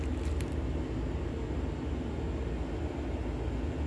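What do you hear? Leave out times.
A steady low rumble.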